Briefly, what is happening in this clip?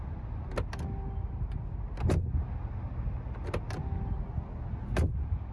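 2020 Mercedes-AMG G63's door being opened and shut.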